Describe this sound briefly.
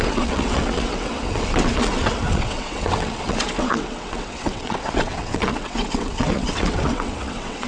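Mountain bike running down a dirt trail: wind buffeting the microphone and tyre rumble, with frequent rattles and knocks from the bike over bumps.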